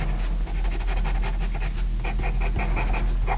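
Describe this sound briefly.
Staedtler Karat watercolour pencil scratching across paper in many quick short strokes, laying in and blending shading, over a steady low hum.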